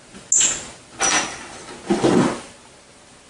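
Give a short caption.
Metal desk-clamp parts of a monitor arm knocking on a wooden table as they are handled.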